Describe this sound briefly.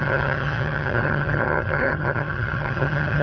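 Jeep Wrangler JKU Rubicon driving over desert sand, heard from beneath the vehicle by its front suspension: a steady rushing noise of tyres, wind and drivetrain.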